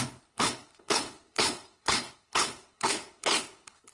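WE Mauser M712 gas blowback airsoft pistol firing eight evenly spaced shots, about two a second. It is running on the last of the gas in a cold magazine that was not topped up: every BB fires, but there is not enough gas to lock the bolt open after the last shot near the end.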